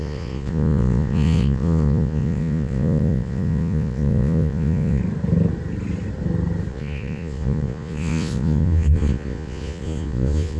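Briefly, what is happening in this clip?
Ragdoll cat purring steadily and continuously while being stroked.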